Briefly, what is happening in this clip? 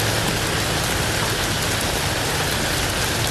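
Steady rain falling through a tree's leaves onto wet ground and a puddle, an even hiss with a few louder single drops now and then.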